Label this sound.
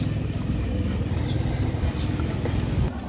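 vehicle engine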